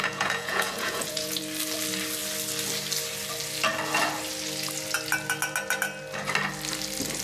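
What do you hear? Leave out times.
Confit potatoes sizzling as they sauté in a very hot frying pan to brown, with frequent sharp knocks and scrapes as they are stirred.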